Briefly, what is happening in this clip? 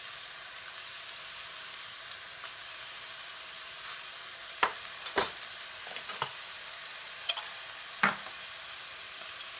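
Spoonfuls of ground spices tipped into a steel pot of sliced tori and tomato, with a few sharp taps of the spoon against the pot.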